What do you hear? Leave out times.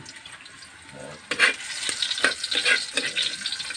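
Garlic sizzling in hot oil in an iron wok, with a metal ladle clicking and scraping against the pan as it is stirred.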